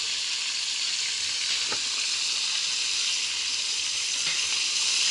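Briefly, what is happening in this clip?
Whole fish frying in hot oil for escovitch fish: a steady sizzle, with two faint ticks.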